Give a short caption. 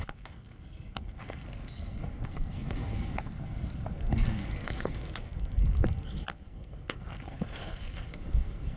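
Scattered sharp clicks and knocks from a spinning rod and reel being handled while a small surface lure is worked across the water, with light splashes.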